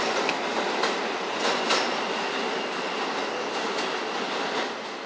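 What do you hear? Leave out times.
New York City Subway Q train pulling away along an elevated track, its wheels clicking and knocking over the rail joints.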